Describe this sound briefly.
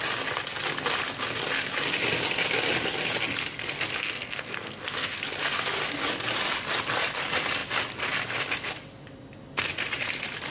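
Thin polythene sheet crinkling and rustling continuously as hands lift it and roll it around soft besan dough.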